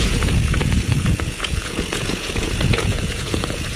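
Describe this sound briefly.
Mountain bike rolling down a dirt forest trail: knobby tyres over dirt and leaves, the frame and parts rattling and knocking over bumps, over a steady rumble of wind on the handlebar camera's microphone.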